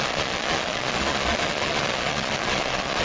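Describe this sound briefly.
Steady rushing of a swollen river in flood, fast muddy water running high with white water.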